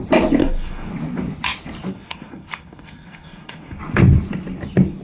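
Hand tools clinking and knocking as they are rummaged through and a pair of locking pliers is picked out of a toolbox drawer: a scatter of short, sharp clicks, the loudest about four seconds in.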